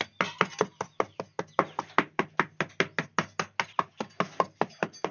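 Small metal trowel patting fine sand flat in quick, even taps, about five a second.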